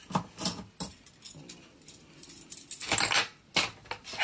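Roll of red-lined 3M mounting tape being run out along a strip of paper and pressed down by hand: a string of short crackles and taps, loudest a little past three seconds in.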